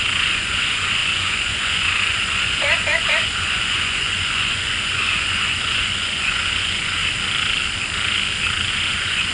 Frogs chirping, In Wetland Park